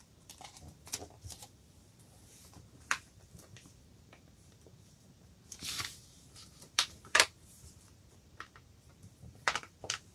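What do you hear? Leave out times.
Sheets of printed paper handled by hand: short, scattered rustles, crackles and small taps as the stacked sheets are shifted, bent and folded over into a booklet, with quiet gaps between.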